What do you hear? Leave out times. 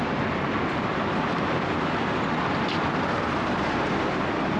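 Road traffic.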